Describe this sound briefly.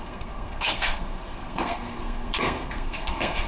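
Footsteps climbing a staircase.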